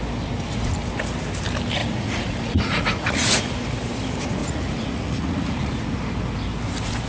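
English bull terrier rooting around in grass and tomato plant leaves, with small clicks and rustles. A sharp thump comes about two and a half seconds in, followed by a short crackling rustle.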